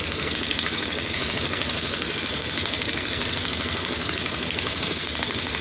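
Pneumatic air impact wrench hammering steadily as it drives a threaded rod anchor up into a ceiling, the rapid impacts running at an even level.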